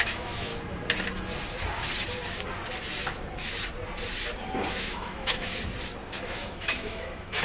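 Plastic-bristled broom sweeping a concrete floor: quick, irregular brushing swishes, about one or two a second.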